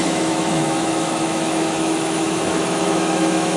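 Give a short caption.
CNC wood router spindle running at speed as it cuts a sheet of board: a steady whine made of several tones over a hiss.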